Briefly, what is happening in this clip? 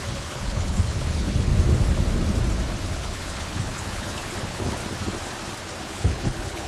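Steady heavy rain with rolling thunder.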